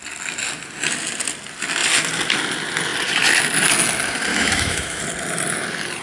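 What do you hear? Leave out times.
Skateboard wheels rolling on rough asphalt, growing louder as the board passes close by and fading again, with a few sharp knocks along the way.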